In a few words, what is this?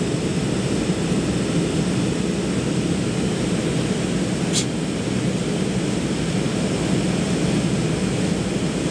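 airplane cabin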